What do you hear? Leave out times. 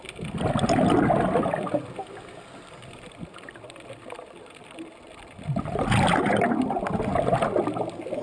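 A scuba diver breathing through a regulator underwater.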